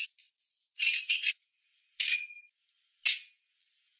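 A handful of short, sharp clinks and clicks of glass beer bottles and dishes being handled, one with a brief ring after it, and the rest cut off cleanly into silence.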